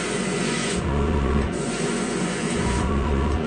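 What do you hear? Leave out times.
Airbrush spraying clear coat in repeated short bursts of hiss, about a dozen in quick succession.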